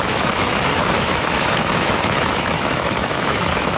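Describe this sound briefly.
Steady rain falling on a tent, heard from inside: a dense, even spatter of drops on the fabric.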